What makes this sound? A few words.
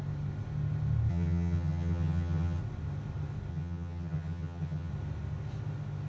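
rumble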